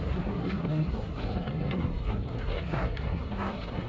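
A small Flash 165 sailing dinghy under way: steady wind rushing over the microphone and water washing along the hull, with a couple of faint clicks about three seconds in.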